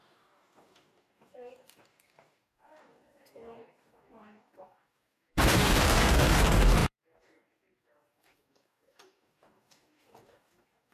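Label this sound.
noise burst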